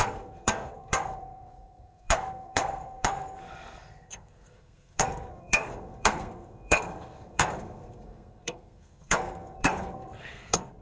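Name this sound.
hammer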